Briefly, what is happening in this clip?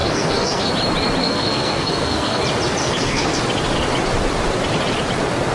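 Small forest stream flowing steadily over rocks.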